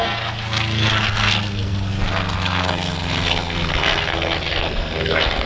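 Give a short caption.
Propeller engine of a Long-EZ pusher canard plane droning.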